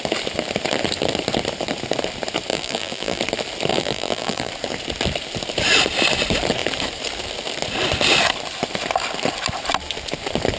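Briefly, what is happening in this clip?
Rain pattering: a dense, irregular patter of drops.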